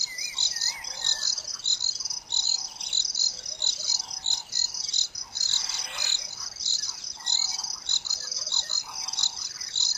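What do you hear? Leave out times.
High-pitched insect chorus pulsing rapidly and evenly.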